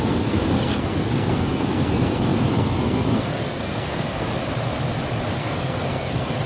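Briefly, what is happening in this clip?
Steady, loud rushing noise with no distinct events, like wind or distant traffic heard outdoors.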